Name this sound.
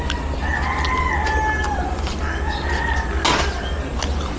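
rooster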